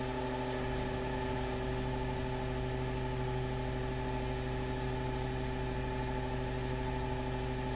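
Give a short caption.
New Way Mamba side-loader garbage truck's engine running at a steady raised idle.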